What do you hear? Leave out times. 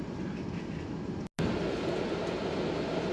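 Steady low roar of an Airbus A330-300's cabin in flight, engine and airflow noise heard from an economy seat.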